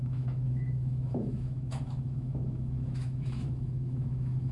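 Alyeska aerial tram cabin travelling along its cables: a steady low hum over a rumble, with a few faint knocks.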